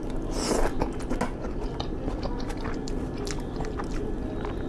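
A person eating a bowl of homemade ramen: biting and chewing, with scattered small clicks and a sharper click about one and a half seconds in.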